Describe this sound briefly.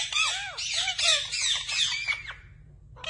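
Indian ringneck parakeets calling.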